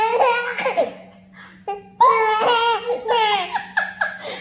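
Baby laughing in high-pitched bouts: a short one of about a second at the start, then a longer run from about two seconds in.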